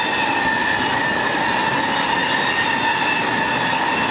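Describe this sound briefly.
Double-stack intermodal freight cars rolling past at steady speed: a continuous loud din of steel wheels on rail, with a steady whine held over it.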